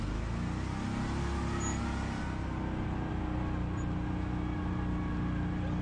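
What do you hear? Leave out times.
Kawasaki Mule 3010 utility vehicle driving along.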